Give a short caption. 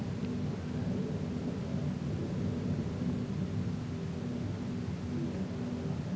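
St Joan funicular car running down its rails, heard from aboard: a steady low rumble with a faint even hum through it.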